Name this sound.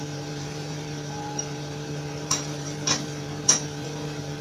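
electrical hum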